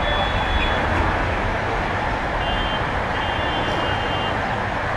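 Steady rushing of whitewater rapids. Three thin, high, steady tones sound over it: one lasting under a second near the start and two more a little past the middle.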